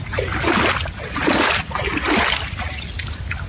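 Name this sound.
footsteps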